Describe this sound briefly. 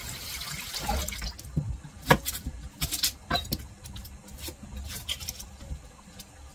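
Kitchen knife chopping mushrooms on a wooden cutting board: runs of sharp knocks.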